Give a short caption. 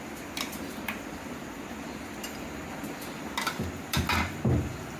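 Metal ladle and serving utensils clinking against a steel pot and ceramic bowls as paye is ladled out: a few light clinks.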